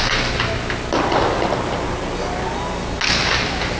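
Jai alai ball (pelota) cracking off the court's walls and floor during a rally, with echo in the big court. There are four sharp hits: two close together at the start, one about a second in, and the loudest about three seconds in.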